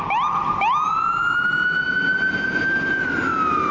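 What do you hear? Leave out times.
An emergency vehicle's siren wailing, each cycle rising quickly and falling slowly, several times over.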